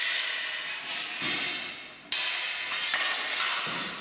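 Steel swords and bucklers clashing in sword-and-buckler fencing: two sharp metal strikes, one right at the start and one a little past halfway, each ringing out and slowly fading.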